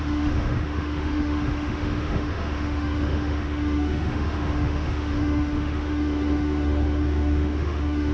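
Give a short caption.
Haines Hunter 550C's boat engine running steadily at low revs while under way: an even low hum with a held droning tone above it, with no revving.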